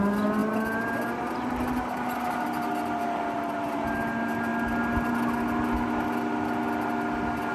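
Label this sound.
electric motorcycle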